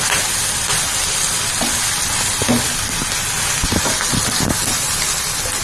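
Sliced onions and green chillies sizzling in hot oil in a kadai as they sauté, stirred with a wooden spatula that knocks against the pan a few times.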